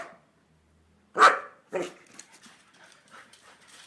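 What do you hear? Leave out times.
A boxer dog barking in several short, loud bursts, with softer noises between, in happy play.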